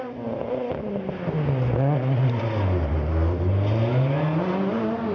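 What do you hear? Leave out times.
Rally car engines revving hard, their pitch climbing and falling again and again with throttle and gear changes.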